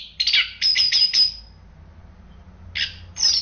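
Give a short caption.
Orange-headed thrush (anis merah) singing loudly in clusters of short, high, varied notes, some sliding down in pitch, with short pauses between phrases. A faint low hum runs underneath.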